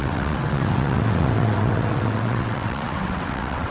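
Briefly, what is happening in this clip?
Street traffic at an intersection.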